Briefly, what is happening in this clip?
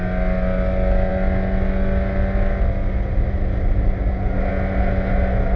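In-cockpit sound of a 1995 Mazda Miata Spec Miata race car's four-cylinder engine pulling hard at speed, its pitch climbing slowly, with two brief dips along the way. It runs over a heavy rumble of road and wind noise.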